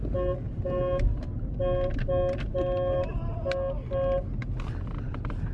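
Limousine's car horn honked in a quick rhythmic series of about ten short toots, stopping about four seconds in, over the low rumble of the car's engine.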